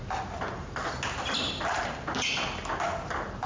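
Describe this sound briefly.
NEXY table tennis balls clicking off paddles and tables in quick, irregular rallies.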